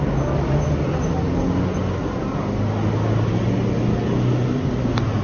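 A motor vehicle's engine running close by amid street traffic, a low steady rumble. A click comes right at the start and another about four and a half seconds in.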